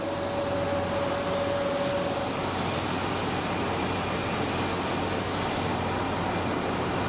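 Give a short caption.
Steady noise of a Keihan electric train standing at an underground station platform.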